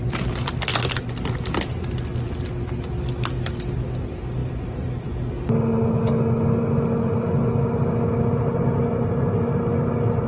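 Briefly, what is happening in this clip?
Plastic snack packaging crinkling and clicking against a steady low background hum.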